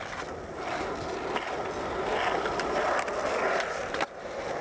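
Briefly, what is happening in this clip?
Skateboard wheels rolling steadily over smooth concrete, with a few sharp clacks of the board along the way.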